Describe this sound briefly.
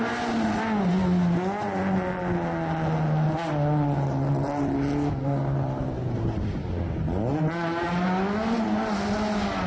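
Autobianchi A112's four-cylinder engine revving hard through a tight slalom, its pitch climbing and dropping again and again as the car accelerates and lifts off between the turns, with a couple of brief dips.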